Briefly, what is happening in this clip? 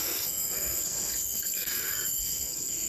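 Steady high-pitched shrilling of insects, with scattered faint rustles and light knocks.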